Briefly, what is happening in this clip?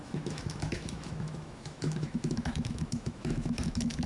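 Typing on the iMac's low-profile Magic Keyboard: irregular runs of quick key clicks with short pauses between them.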